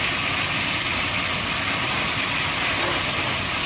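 Spicy stir-fried pork and onions in gochugaru sauce sizzling steadily in a hot frying pan, with a brief louder sound about three seconds in.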